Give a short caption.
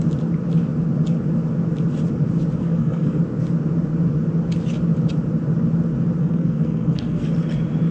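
Light scattered clicks and ticks of a small precision screwdriver working tiny screws on a small FPV drone's frame, over a steady low hum.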